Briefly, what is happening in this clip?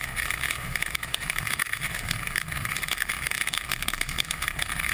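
Vehicle driving on a wet road: a steady low engine drone with a continuous hiss of tyres and wind.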